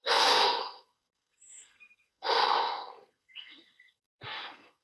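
A man breathing out hard through his mouth three times, about two seconds apart, each breath fainter than the last. This is deliberate exertion breathing while he holds a wall sit.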